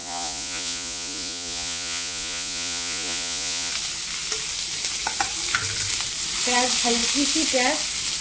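Chopped onions frying in hot oil in a kadai: a steady sizzle while they are stirred, just after being added to the pan. A voice is heard briefly near the end.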